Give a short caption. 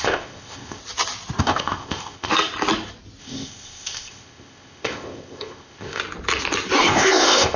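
Small plastic containers clicking and glitter, sprinkles and foam beads pouring and rattling into a glass dish, in four spells with sharp clicks between and short quiet gaps.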